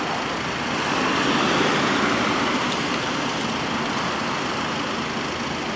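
Road traffic: a car passing, its tyre and engine noise swelling about one and a half seconds in and then easing back to a steady hum.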